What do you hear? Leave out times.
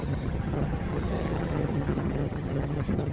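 Wind rushing and buffeting on the microphone of a bicycle-mounted action camera at race speed, about 20 to 30 mph: a steady, loud rumble with no break.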